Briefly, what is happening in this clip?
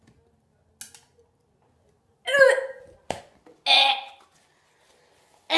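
A boy gagging and retching at a foul-tasting jelly bean.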